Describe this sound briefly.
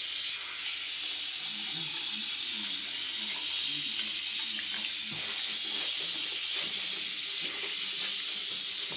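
Faucet running steadily into a bathroom sink while a sponge scrubs the basin, with a few light scrapes and knocks among the water noise.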